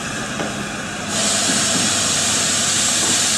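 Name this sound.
steam locomotive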